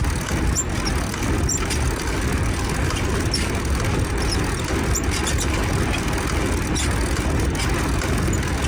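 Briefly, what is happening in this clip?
A bicycle riding along a paved street, heard from a camera on its handlebars: a steady low wind rumble on the microphone and tyre noise, with scattered short clicks and knocks.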